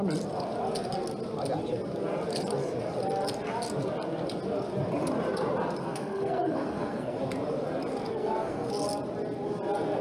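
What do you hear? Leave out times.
Card-room ambience: low murmured chatter around the table, with scattered sharp clicks and clinks of clay poker chips being handled and stacked.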